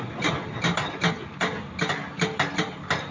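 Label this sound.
hydraulic breaker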